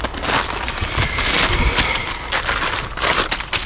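Rustling and irregular clicks of a person moving about and handling things, with crinkling like a plastic bag.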